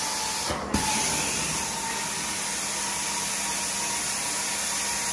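Hot-water carpet extraction wand working over wet carpet: a steady rushing hiss of suction and spray with a faint steady whine. About half a second in, the hiss briefly cuts out and surges back.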